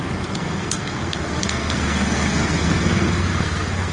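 A steady low mechanical hum in the background, a little louder in the second half, with a few light metal clicks of a spanner working on the end cover of a desert-cooler motor, the sharpest about a second in.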